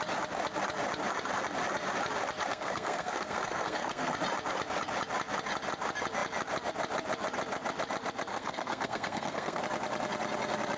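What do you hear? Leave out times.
Vintage crawler tractor's engine running with a fast, even pulsing beat as the tractor drives over grass.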